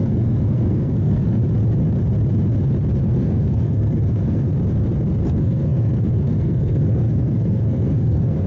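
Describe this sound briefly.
Jet airliner engines at takeoff power during the takeoff roll, heard inside the cabin.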